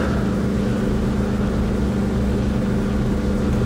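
Steady low hum with faint hiss: room tone, with no distinct handling sounds.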